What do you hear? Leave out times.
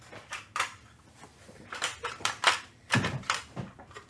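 Trading cards and packs being handled.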